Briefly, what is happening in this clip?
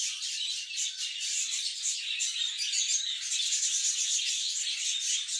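A flock of budgerigars chattering and warbling without a break in an aviary, a dense high twitter.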